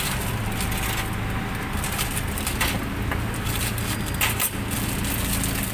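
Steel tongs clicking against skewers and a wire rack while a thin plastic bag crinkles, with two sharper clacks a little before four and a half seconds in. A steady low hum runs underneath.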